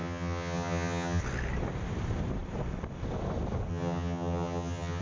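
Wind rushing over the microphone of a moving vehicle, steady and loud, over road and engine noise while driving behind a truck.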